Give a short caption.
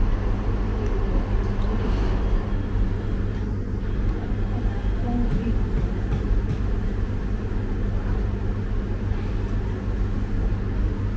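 Eatery ambience: indistinct voices talking in the background over a steady low hum.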